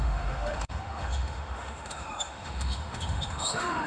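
Basketball game sounds on a hardwood court: a ball bouncing and short high squeaks of players' sneakers, over faint voices.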